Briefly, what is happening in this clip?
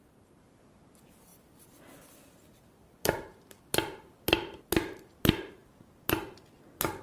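Rubber balloon skins of Kyoho grape jelly balls snapping off one after another as each is pricked with a toothpick.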